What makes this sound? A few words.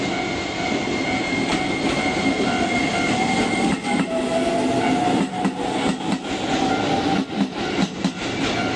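train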